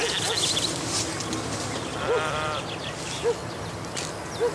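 A goat bleats once, a short wavering call about two seconds in, with faint bird chirps around it.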